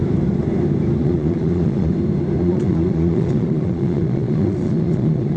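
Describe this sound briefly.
Inside the cabin of a Boeing 737-800 taxiing at idle thrust: a steady low rumble with an even hum in it, and a few faint ticks.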